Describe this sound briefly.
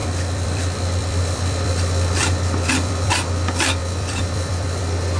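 A spatula scraping and smoothing a thin layer of frozen Oreo ice cream on a stainless-steel ice-roll cold plate, in irregular rasping strokes and clicks. A steady low hum runs underneath.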